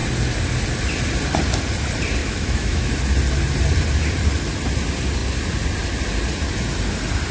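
Steady outdoor background noise: a low rumble under an even hiss, with no clear bird calls standing out.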